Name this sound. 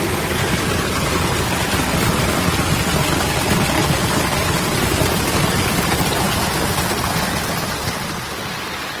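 waterfall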